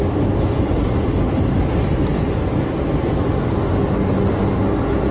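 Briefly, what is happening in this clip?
Steady running noise of a moving Amtrak passenger train heard from inside the coach: the rumble of the wheels on the rails and the car's ride noise, with a faint hum.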